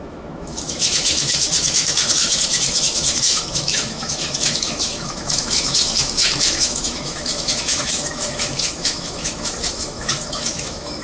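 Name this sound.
fish washing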